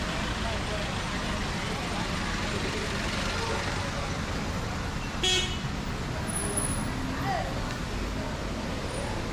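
Street traffic: cars and taxis rolling slowly past with a steady low rumble, over indistinct chatter from people along the sidewalk. A single short, high-pitched toot sounds a little past halfway.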